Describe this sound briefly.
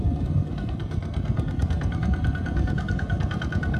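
Two-wheel walking tractor's single-cylinder diesel engine running as it hauls a loaded trailer, growing louder as it comes close.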